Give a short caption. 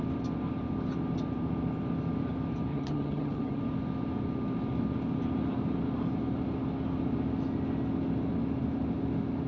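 Cabin noise aboard a moving Class 158 diesel multiple unit: a steady drone with a constant hum over wheel-on-rail rumble.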